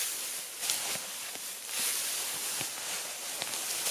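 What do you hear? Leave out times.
Dry dead leaves rustling and crackling as armfuls are carried and dumped onto a stick-frame debris hut, with footsteps in the leaf litter.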